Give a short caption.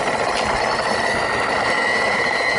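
Plastic toy dump truck's wheels rolling along rough concrete as it is pushed by hand, a steady grinding rattle.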